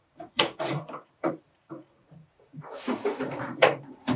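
Plastic knocks and clicks as a canister vacuum's telescopic wand is lifted and pushed into its electric power head, with a rustling scrape about three seconds in. The vacuum's motor is not running.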